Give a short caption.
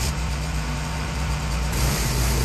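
John Deere pressure washer's engine running steadily.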